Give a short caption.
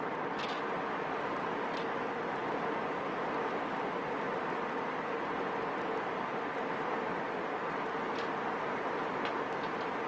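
Steady cabin noise of a jet airliner in flight: an even rush of engine and air noise with a constant hum, and a few faint clicks.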